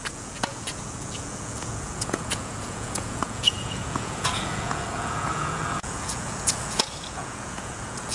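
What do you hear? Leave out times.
Tennis ball struck by rackets and bouncing on an outdoor hard court during play: scattered sharp pops and knocks over a steady low rumble.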